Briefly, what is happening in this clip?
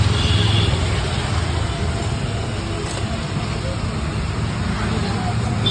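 Roadside food-stall ambience: a steady low rumble of traffic with indistinct background voices.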